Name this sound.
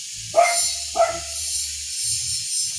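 dog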